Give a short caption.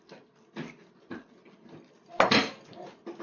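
Scattered light clinks and knocks of dishes and tableware on a table during a meal.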